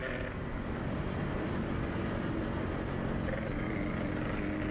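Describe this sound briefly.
Yamaha RX King's two-stroke single-cylinder engine accelerating hard through the gears.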